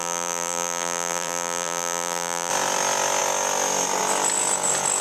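Handheld demolition hammer running continuously as it chisels into a brick wall, a steady loud hammering with a high motor whine.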